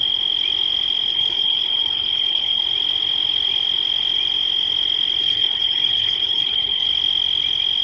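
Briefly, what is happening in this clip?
Steady chorus of frogs and insects: a continuous high-pitched trill that holds one pitch throughout, with faint short chirps scattered beneath it.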